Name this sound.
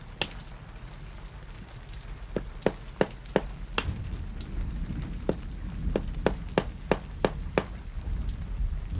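knocking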